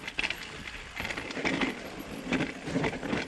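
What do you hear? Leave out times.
Scott Ransom mountain bike ridden fast down a rough dirt singletrack, heard from a camera on the rider: a continuous clatter of knocks and rattles from the tyres, chain and suspension hitting roots and rocks, over a rushing hiss from the tyres on dirt. The clatter swells and eases as the trail gets rougher and smoother.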